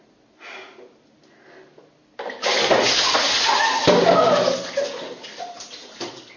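A bucket of ice water poured over a person's head in a shower stall: a sudden loud splash about two and a half seconds in, water pouring and spattering for about two seconds, then trailing off.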